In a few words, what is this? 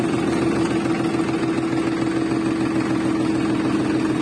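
tractor engine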